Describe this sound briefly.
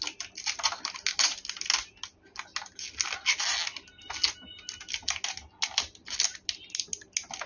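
Irregular crinkling and rustling of thin plastic wrap and tape, with small clicks of hard plastic, as a plastic biting-dog toy is handled.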